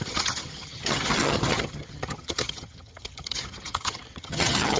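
Cabbage leaves being snapped and torn off the plant, several crisp crackling breaks and rustles.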